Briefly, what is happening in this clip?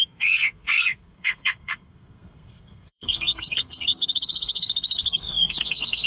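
Mockingbird singing a varied string of short whistled and chirped phrases.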